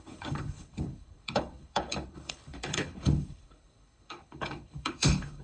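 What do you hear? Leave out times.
Hand screwdriver tightening screws into a PC tower's sheet-steel drive cage: irregular small metallic clicks and scrapes.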